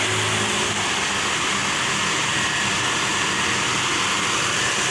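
Parked diesel coach idling: a steady low engine hum under an even hiss.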